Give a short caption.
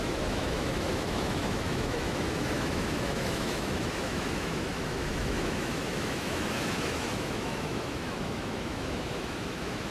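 Ocean surf breaking against granite ledges and surging into a narrow rock chasm: a steady wash of breaking water.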